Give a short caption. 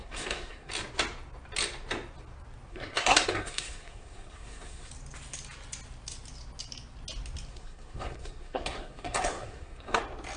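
Hand socket ratchet clicking in quick runs with short pauses, tightening the 13 mm nut on a motorcycle lower fairing's mounting bolt.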